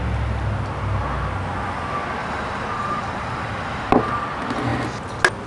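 Beer poured from an aluminium can into a pint glass, then the full glass set down on a wooden table with a sharp knock, and the can set down beside it with a second, louder knock about a second later.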